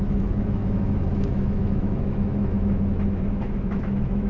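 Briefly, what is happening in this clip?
Steady low rumble and hum of a passenger train carriage in motion, heard from inside the car.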